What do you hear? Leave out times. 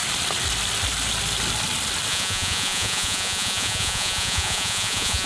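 Crabs sizzling as they fry in a metal wok, a steady hiss.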